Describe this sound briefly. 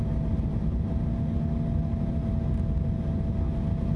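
Inside the cabin of a Boeing jet airliner: the steady rumble of the jet engines and airflow, with a thin steady whine riding above the low roar, unchanging throughout.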